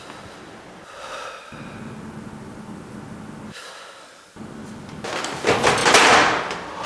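A metal locker door swung shut and slammed: one sharp bang with a short ringing tail about five and a half seconds in, the loudest sound, after faint clatter and rustling.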